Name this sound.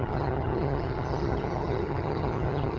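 wind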